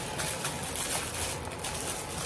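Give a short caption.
Plastic packaging crinkling and rustling as small items are handled and bagged.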